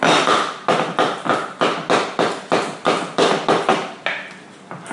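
Wooden spoon beating softened cream cheese in a glass mixing bowl: a run of quick knocks against the glass, about three a second, easing off about four seconds in.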